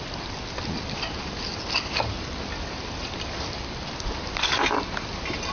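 Light rain hissing faintly, with a few short knocks and a brief clatter about four and a half seconds in as gear is handled at a workbench.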